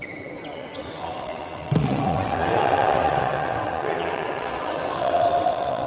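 Volleyball rally on an indoor court: short high squeaks of shoes on the floor, then a hard ball strike about two seconds in, followed by shouting voices.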